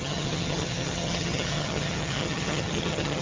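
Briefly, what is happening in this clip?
Diesel tractor engines running steadily under load as a bogged John Deere 5050D is pulled out of the mud by a Kubota tractor.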